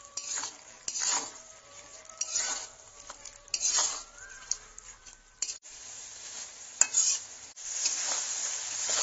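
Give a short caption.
Metal spatula stirring and scraping a spiced bitter-gourd, potato and fish fry in a wok.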